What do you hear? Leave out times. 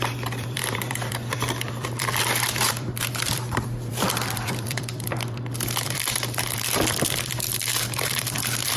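Foil wrapper of a Topps Triple Threads trading-card pack crinkling and crackling as it is handled and torn open.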